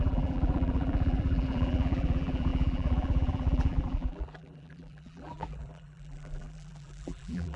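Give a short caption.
Minsk X250 motorcycle's single-cylinder engine running steadily under way on a dirt track.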